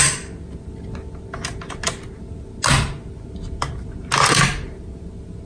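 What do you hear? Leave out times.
AKM rifle's action being worked by hand: about seven sharp metallic clacks at irregular spacing, two of them in quick succession.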